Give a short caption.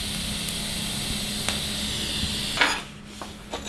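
A few sharp metallic knocks and clinks.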